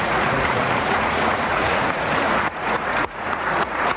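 Audience applauding: dense, steady clapping that dips briefly a few times in the second half.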